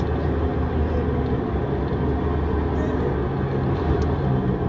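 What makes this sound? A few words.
bus engine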